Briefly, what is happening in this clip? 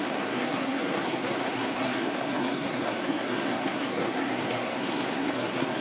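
Milling machine spindle motor switched on and running steadily, with a spinning face cutter just skimming the top of an aluminium part to touch off the depth. It is a steady machine hum over a broad hiss, starting suddenly.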